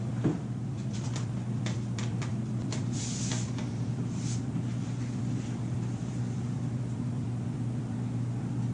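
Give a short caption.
Steady low hum of the garage's room tone, broken by a few light clicks and knocks.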